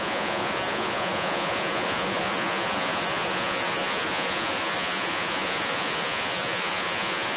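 A multi-engine 7,500 lb modified pulling tractor running at full throttle as it drags a weight-transfer sled: a steady, very loud engine roar.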